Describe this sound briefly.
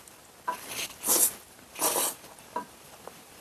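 Spicy buckwheat noodles slurped into the mouth in several short, loud pulls, with a few light clicks of chopsticks against ceramic bowls between them.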